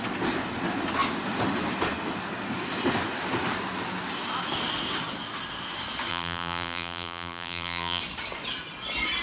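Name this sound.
train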